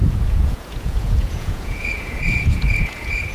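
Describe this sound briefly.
Cricket chirping.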